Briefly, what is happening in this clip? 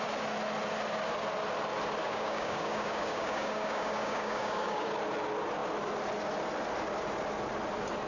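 Class 47 diesel locomotive D1500, its Sulzer twin-bank diesel engine running with a steady drone as it draws slowly past hauling coaches.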